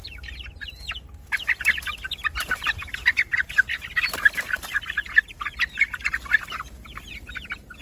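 A crowd of young chicks peeping, a rapid stream of short, falling high peeps that swells about one and a half seconds in, while they are caught and lifted out of a pen by hand. A brief rustle of handling or wing-flapping comes near the end.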